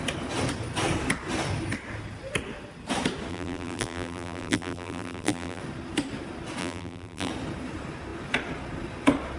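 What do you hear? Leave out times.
Sawmill workshop noise.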